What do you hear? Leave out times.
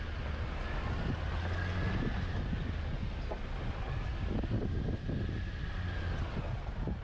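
A 4WD's engine and tyres heard from inside the cab as it drives slowly down a rough, rocky dirt track, with knocks and rattles.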